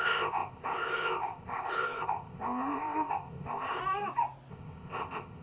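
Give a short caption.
Newborn baby crying just after delivery.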